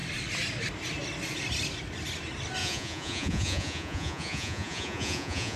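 Outdoor ambience: a steady low rumble with faint bird chirps, and a short thump a little past halfway.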